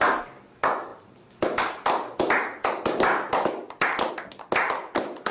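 A slow clap by a small group of men: single sharp handclaps with long gaps at first, then quickening and overlapping into faster, irregular clapping.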